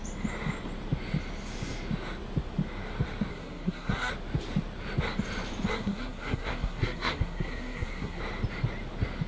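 Rapid low thumps, a few each second, over a steady low hum, with scattered faint high clicks.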